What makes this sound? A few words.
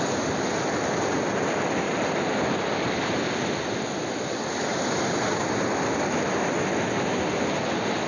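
ocean waves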